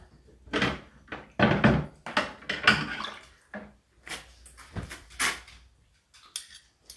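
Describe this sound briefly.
Dishwasher racks and cutlery tray being handled: an irregular run of clatters and knocks from the sliding racks and rattling cutlery.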